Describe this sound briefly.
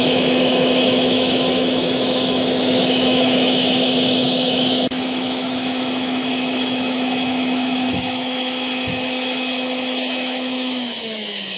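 Gas forge burner running with a steady rushing noise and a low steady hum.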